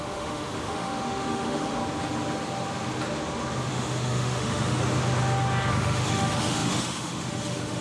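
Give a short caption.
Loaded coal train rolling by: loaded hopper cars clattering over the rails, under the steady drone of a mid-train diesel locomotive working in the consist.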